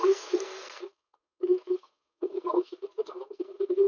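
Steady microphone background hiss and hum that cuts off abruptly about a second in, as a noise-suppression filter is switched on. After that, faint sound comes through only in short, chopped fragments with dead silence between them, the way a gate or suppressor passes only the louder moments.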